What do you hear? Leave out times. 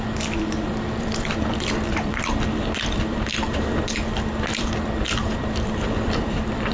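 Close-miked eating: biting and chewing fried bhatura bread.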